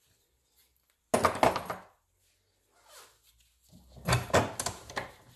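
Two short bursts of metal knocking and clinking as the brass steam-valve body and its parts are handled and the valve is clamped in a bench vise, the first about a second in, the second near the end.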